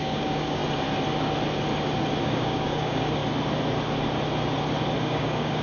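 Jet-Tech F-18DP undercounter commercial dishwasher draining its wash tank: a steady running noise with a constant low hum.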